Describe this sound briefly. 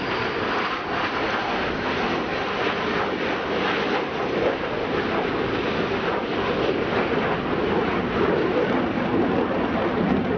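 Jet engine noise from four F-16 fighter jets flying over in formation: a loud, steady rushing sound.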